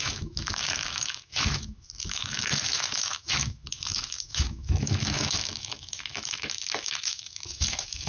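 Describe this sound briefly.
Clear bead-filled (fishbowl) slime squeezed and stretched by hand.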